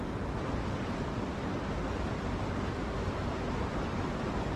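Loud, steady rush of fast-flowing river water pouring over rocks below a weir.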